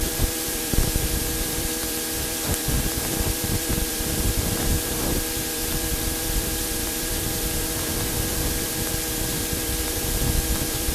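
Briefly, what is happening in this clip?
Steady electrical hum made of several fixed tones, over hiss and an uneven low crackling rumble: the open line of a helicopter's headset intercom and radio feed with no one talking.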